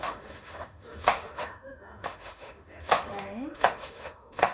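Kitchen knife chopping vegetables on a cutting board, dicing onion and peppers: a string of sharp knocks of the blade on the board, roughly one a second, with lighter cuts between.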